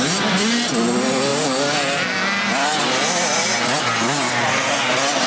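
Several motocross bike engines revving together, their pitch repeatedly rising and falling.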